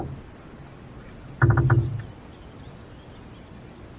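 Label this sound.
trolling motor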